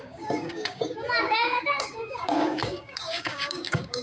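Young children's voices calling out during a game of backyard cricket, with several sharp knocks. The loudest knock, just before the end, is a plastic bat striking a rubber ball.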